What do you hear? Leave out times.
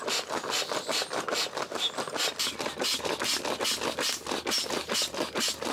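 Small foot pump worked in quick, even strokes, a rapid train of air puffs, inflating an Advanced Elements Packlite inflatable kayak.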